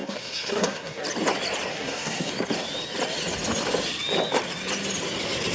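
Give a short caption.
Radio-controlled monster trucks racing over a dirt track with ramps: electric motors whining as they speed up and slow down, tyres churning the dirt, and irregular thumps as the trucks hit and land off the jumps.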